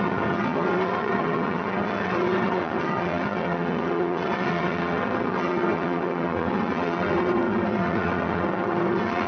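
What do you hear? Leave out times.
The swinging bronze bells of Notre-Dame de Paris, bourdons included, ringing together in full plenum. The strikes overlap densely over a deep, steady hum, with no pause.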